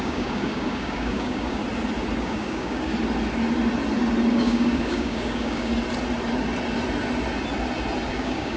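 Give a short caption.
A train moving through the station.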